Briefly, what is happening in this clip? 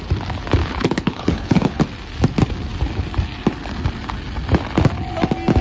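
Fireworks display: a dense, rapid string of bangs and crackles from many shells bursting at once.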